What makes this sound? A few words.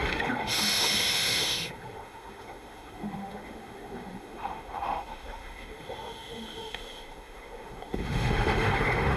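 scuba regulator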